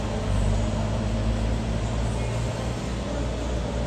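Airliner jet engines running: a steady low rumble with a few faint humming tones over it.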